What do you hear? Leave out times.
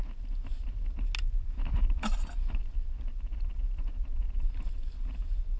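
Wind buffeting the microphone in a steady low rumble, over scattered scrapes and wet squelches as a hand digs out a hole in wet tidal sand.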